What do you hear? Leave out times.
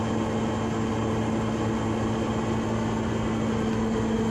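A steady machine hum, an even low drone that holds one pitch throughout.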